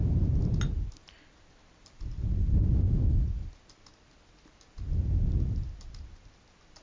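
Computer keyboard keys pressed one at a time at irregular intervals during a touch-typing drill, as light clicks. Three long, low rumbles of about a second each, louder than the clicks, come roughly every two and a half seconds.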